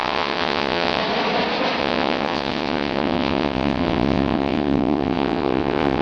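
Jet noise from a four-ship formation of Sukhoi Su-27 fighters, twin AL-31F turbofans each, flying overhead: a loud, steady rumble whose tone shifts slowly in the second half as the formation moves across the sky.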